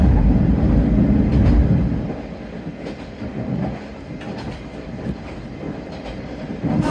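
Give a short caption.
Diesel railcar running along the track: the engine drones loudly under power.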